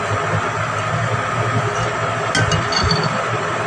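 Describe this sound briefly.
Rice being washed by hand in a glass bowl in a steel sink: water sloshing and tap water running in spells, with sharp clinks against the glass bowl.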